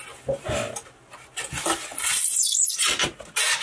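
Old fridge insulation being pried and torn out of a cubby hole: irregular scraping, crunching and rustling, louder in the second half.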